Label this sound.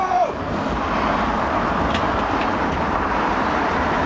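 traffic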